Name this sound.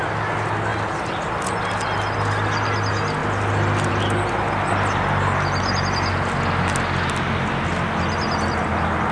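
songbird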